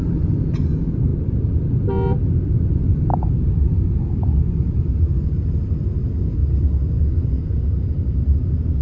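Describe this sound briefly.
Steady low road and engine rumble of a Mahindra XUV700 driving on the highway, heard from inside the cabin.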